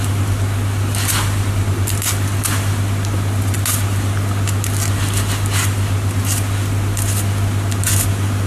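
Small scissors working through expandable mylar sleeving to fray out the tail fibres: light snips and clicks at irregular moments.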